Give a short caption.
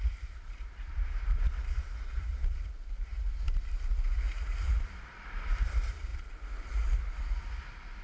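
Wind buffeting the microphone of a camera carried by a downhill skier.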